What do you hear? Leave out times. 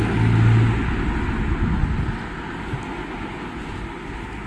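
A motor vehicle passes close by on the road.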